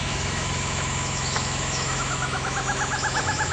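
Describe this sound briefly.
Forest owlet calling.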